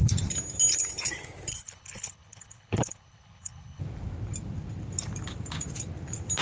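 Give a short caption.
Metal climbing hardware, carabiners and quickdraws on a harness, clinking lightly and irregularly as a climber moves on rock.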